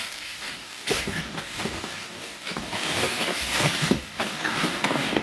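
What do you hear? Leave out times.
A few clicks and knocks as a plastic vacuum attachment is handled.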